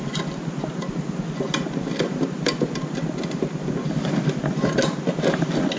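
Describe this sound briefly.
Irregular small metallic clicks and scrapes as screws are worked back into a stainless-steel hose union tap box.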